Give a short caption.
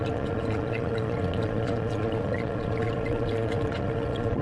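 Distilled rinse water sloshing and trickling in a glass beaker of cement silver powder as the acid is washed out, over a steady background hum.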